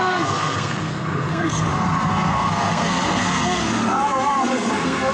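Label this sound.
race cars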